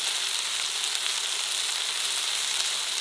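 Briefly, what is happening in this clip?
Chopped tomatoes dropped into a hot frying pan with kofta patties and vegetables, starting a loud sizzle.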